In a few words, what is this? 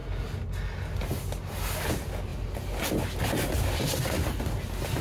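grappling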